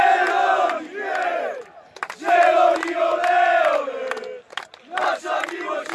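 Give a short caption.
A team of footballers chanting and shouting together in a victory huddle: many men's voices in loud unison.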